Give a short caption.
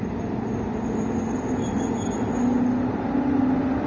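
PKP EP07 electric locomotive pulling a passenger train away from a station stop: a steady rumble with a whine rising slowly in pitch as it gathers speed, growing louder as it passes.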